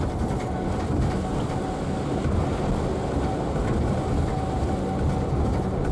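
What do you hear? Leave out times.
Route bus heard from inside the passenger cabin while driving: steady engine drone and road rumble with a faint hum.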